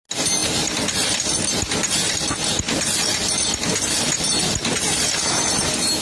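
A bench wire-brush wheel spinning against a cast metal part. It makes a steady scratching hiss full of small metallic ticks as the casting is cleaned.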